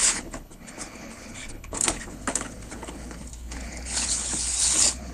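Cardboard gatefold vinyl record sleeve being handled: panels sliding and rustling under the hands, with a few light clicks and taps. A longer sliding rustle comes about three and a half seconds in.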